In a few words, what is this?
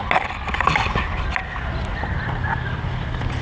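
knocking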